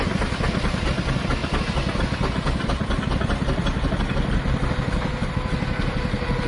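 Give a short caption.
Steam traction engine running steadily under load, driving a saw bench by belt, with a rapid, even exhaust beat and a hiss of steam.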